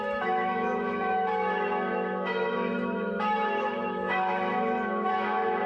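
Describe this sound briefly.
Several church bells ringing together in an uneven, continuous peal.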